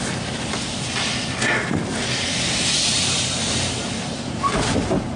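Thin plastic bag over a person's head crinkling against his face while he breathes hard inside it, with a long hissing breath about two and a half seconds in and a few sharp crackles near the end.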